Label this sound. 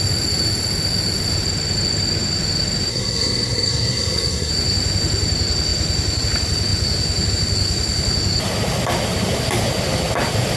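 tool strikes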